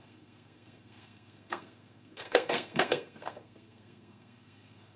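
Handling noises from gear and a plastic toy blaster: a single click, then a short cluster of knocks and rustles about two and a half seconds in.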